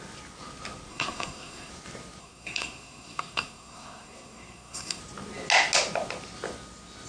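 Small plastic toy pieces handled over a plastic bowl: scattered light clicks and taps, with the loudest pair of sharp clicks about five and a half seconds in.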